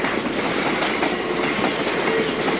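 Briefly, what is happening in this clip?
A freight train of container wagons hauled by a Class 90 electric locomotive passing, its wheels going clickety-clack over the rail joints.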